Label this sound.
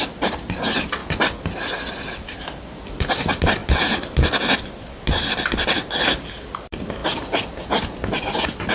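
ballpoint pen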